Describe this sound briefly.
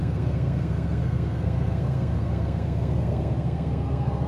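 Class 68 diesel-electric locomotive's engine working hard as it pulls away with its train.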